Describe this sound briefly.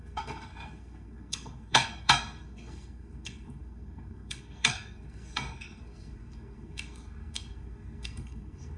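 Close-up eating sounds: chewing and wet mouth smacks from a meal of rice and curry eaten by hand, with a scatter of short sharp clicks and taps.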